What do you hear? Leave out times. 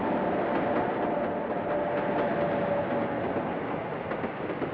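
Passenger train running on the rails.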